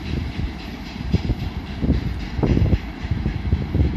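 Freight train wagons rolling away on the rails: a low rumble of the wheels with occasional irregular knocks.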